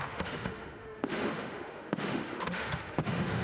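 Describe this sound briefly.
Aerial firework shells bursting in quick succession.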